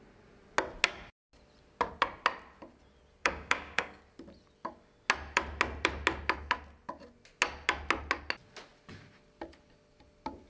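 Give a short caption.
A round wooden carver's mallet strikes a gouge, cutting chips from a block of wood.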